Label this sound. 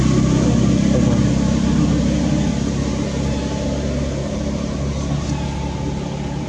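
engine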